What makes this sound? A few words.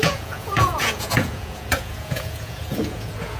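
metal rack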